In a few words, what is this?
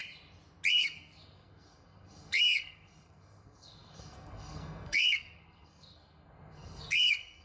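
cockatiel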